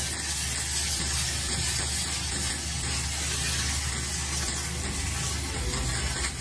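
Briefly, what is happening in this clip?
Rice and a spinach-and-basil purée frying in a nonstick frying pan, sizzling steadily as they are stirred with a silicone spatula.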